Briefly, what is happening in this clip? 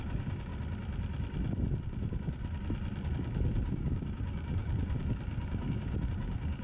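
Small boat outboard motor running steadily at low trolling speed.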